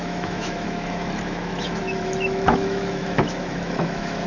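Small Yamaha four-stroke outboard motor running steadily with an even hum, with three short sharp knocks in the second half.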